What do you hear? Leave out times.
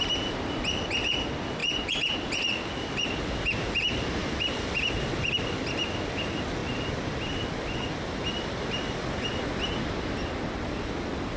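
Steady rush of a large waterfall.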